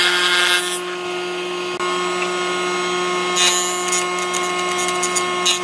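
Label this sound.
jointer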